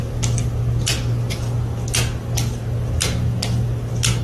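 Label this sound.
rifle bolt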